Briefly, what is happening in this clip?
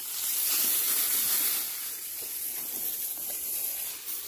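Dry rustling and crackling.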